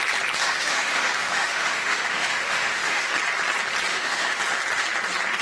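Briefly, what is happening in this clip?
Audience applauding.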